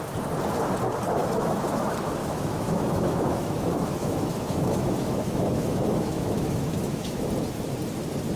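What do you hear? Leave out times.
A thunderstorm.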